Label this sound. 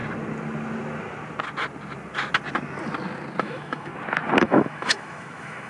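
knocks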